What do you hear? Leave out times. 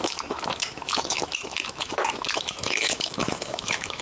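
Close-miked eating: wet chewing, sucking and lip-smacking as braised meat is bitten and pulled apart by hand, with a dense run of sticky clicks.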